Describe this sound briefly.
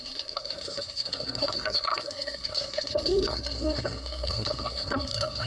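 Underwater water noise around a wooden spearfishing gun.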